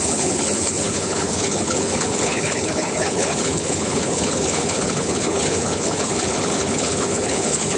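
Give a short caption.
Combine harvester running at work while its unloading auger discharges threshed grain into a tractor trolley: a loud, steady engine-and-machinery noise with grain pouring.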